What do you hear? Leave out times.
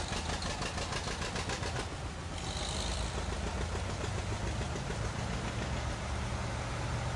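Vintage farm tractors, among them a Ford N-series, an Oliver and two-cylinder John Deeres, passing one after another with their engines running steadily.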